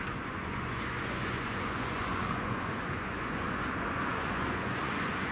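Fire engines' diesel engines running as the trucks manoeuvre, a steady engine noise with no siren.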